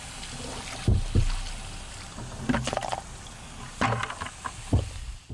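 Dirty rinse water splashing and trickling out of a plastic wash bucket and its grit guard, with several hollow plastic knocks as the grit guard is pulled out and set down. The sound cuts off suddenly near the end.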